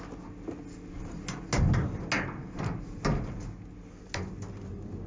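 Metal drying cabinet being shut and latched: a string of knocks and clatters, the loudest about one and a half seconds in, followed by a sharp click near the end as a switch on its control panel is pressed.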